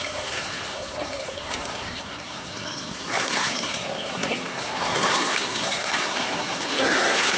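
Shallow river running and trickling over a gravel bar, with bursts of splashing in the second half from ducks and geese bathing in the water.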